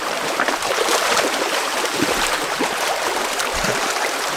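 Shallow river water rushing and rippling over stones and around a wading angler's legs, with a few small splashes.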